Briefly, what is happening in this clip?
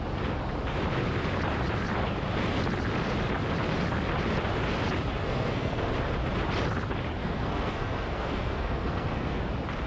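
Wind buffeting the microphone: a steady, loud rumble and hiss.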